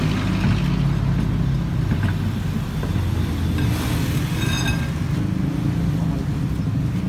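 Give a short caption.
Large truck engine idling steadily with a low rumble.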